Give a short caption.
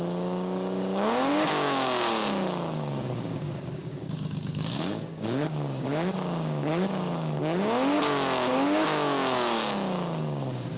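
Datsun Z-car engines revving hard. First comes loud rising and falling revs with a run of quick blips, including a 280Z's straight-six revved through an exhaust with no silencer.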